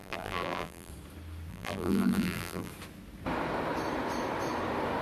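A quiet room with two brief soft sounds, then, from about three and a half seconds in, a steady outdoor hiss of street ambience.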